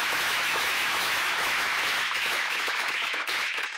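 Audience applauding loudly, the clapping thinning out near the end.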